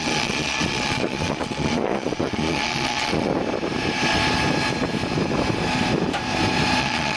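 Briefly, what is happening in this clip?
Heavy-duty rotator tow truck's diesel engine running steadily with a constant whine. It is driving the boom winches that are lifting a rolled-over cement truck back onto its wheels.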